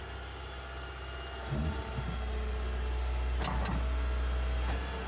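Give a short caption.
Liebherr A 311 wheeled excavator's diesel engine idling steadily.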